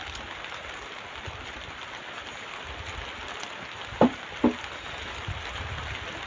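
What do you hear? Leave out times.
Steady, even hiss of outdoor background noise, with three short mouth sounds from people eating by hand.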